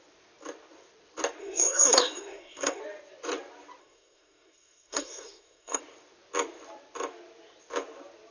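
Fabric scissors cutting cotton blouse fabric: faint, irregular snips roughly once a second, with a short high falling chirp about one and a half seconds in.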